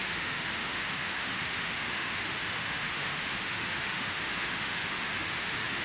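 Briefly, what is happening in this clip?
Waterfall cascading down a steep bed of boulders: a steady, even rush of water with no break or change.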